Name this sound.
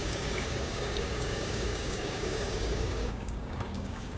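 engine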